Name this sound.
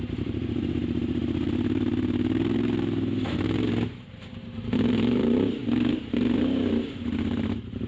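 UTV engine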